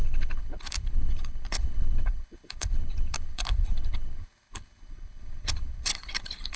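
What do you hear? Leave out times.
Small sharp clicks and taps of metal tools and fingers on a MacBook Air's internals as a cable connector is pried off and the logic board is freed and lifted out.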